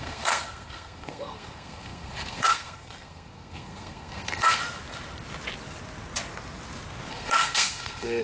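Fastpitch softball bat striking tossed balls about every two seconds, five hits in all, each a sharp crack with a short ringing ping.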